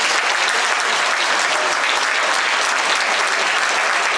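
Crowd applauding: many hands clapping steadily, with no break.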